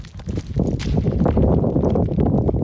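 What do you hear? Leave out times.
A large rock tumbling down a grassy, rocky hillside.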